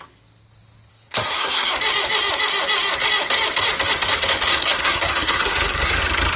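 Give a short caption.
Diesel engine of a White Field Boss 2-60 tractor starting and running.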